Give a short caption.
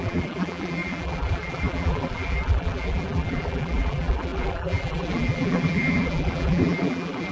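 Boeing 787 Dreamliner jet engines on landing, a steady high whine over a rumbling roar.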